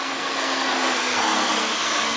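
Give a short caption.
Electric RIDGID pipe threading machine switched on with a click, spinning up and running steadily while threading a pipe.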